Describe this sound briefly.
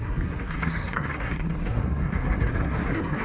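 Mountain bike riding fast down a dirt jump trail, heard from a bike-mounted action camera: wind rushing over the microphone, tyres running on packed dirt and gravel, and the bike rattling and clicking over the bumps.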